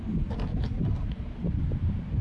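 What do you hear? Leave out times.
Plastic parts of a Blokees Optimus Prime model kit being handled and fitted, with scattered clicks and creaks over a steady low rumble of handling noise.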